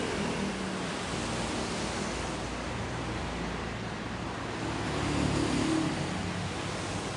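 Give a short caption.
Isuzu Panther Hi Sporty's 2.5-litre diesel engine idling steadily, with a broad rushing noise behind it.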